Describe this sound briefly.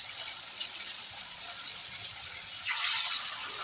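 Sweet pumpkin slices deep-frying in hot oil in a kadai.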